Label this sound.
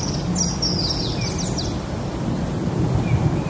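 bird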